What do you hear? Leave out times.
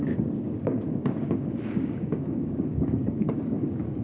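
Fireworks going off: many sharp cracks and bangs scattered over a continuous low rumble.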